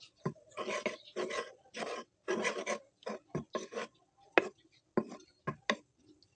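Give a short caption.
Wooden spatula scraping and tapping in short strokes against a nonstick frying pan as canned corned beef is stirred in oil.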